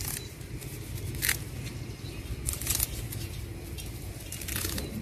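Siamese cassia leaves being plucked by hand off their twigs: faint, short sharp snaps and leafy rustles, about four of them a second or so apart.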